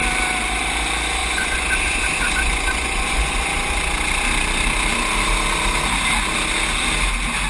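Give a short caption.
Racing kart engine heard onboard while lapping, its pitch rising and falling gently through the corners, with heavy wind rumble on the microphone.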